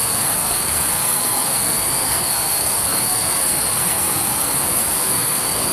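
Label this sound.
crickets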